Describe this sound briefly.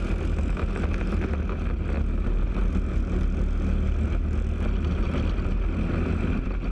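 Briggs & Stratton LO206 kart engine, a four-stroke single, running hard under full throttle.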